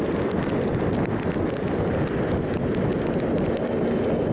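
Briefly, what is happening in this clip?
A 2007 Triumph Sprint ST 1050 motorcycle being ridden steadily, its three-cylinder engine humming low under a heavy, steady rush of wind over the microphone.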